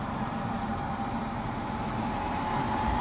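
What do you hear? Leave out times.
Tractor engine running under a steady whine.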